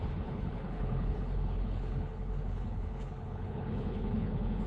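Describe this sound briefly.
Sailboat motoring: a steady engine drone under water rushing along the hull and wind buffeting the microphone.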